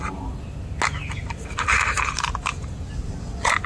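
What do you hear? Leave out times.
Hands handling and opening plastic candy containers and packaging.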